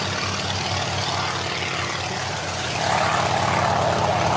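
Radial engine and propeller of a PZL-106 Kruk crop duster running at high power on its takeoff run: a steady low drone that grows louder about three seconds in.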